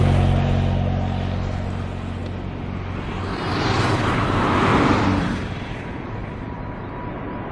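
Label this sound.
jet airliner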